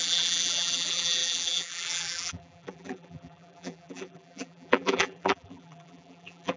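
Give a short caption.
Handheld electric circular saw cutting through a wooden panel.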